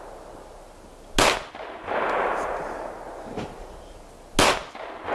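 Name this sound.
pistol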